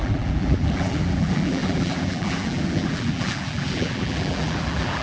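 Jet engines of a Boeing 737 airliner running at high thrust as it rolls past close by on the runway: a loud, steady roar that swells about half a second in.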